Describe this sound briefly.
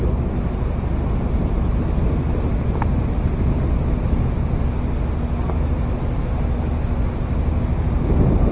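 Boat engine running steadily with a constant low hum, with wind on the microphone over it.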